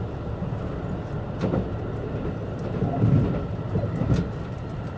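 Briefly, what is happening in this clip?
KiHa 85 series diesel railcar heard from inside: its Cummins diesel engine drones steadily under power.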